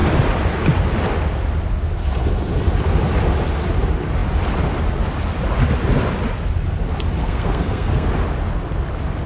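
Small waves washing up onto a sandy beach, the surf noise swelling and fading every couple of seconds, with wind rumbling on the microphone.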